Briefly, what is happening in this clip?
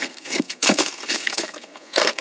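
Old wooden boards and scrap clattering and knocking as they are pulled loose and tossed onto a pile: irregular sharp knocks and rattles.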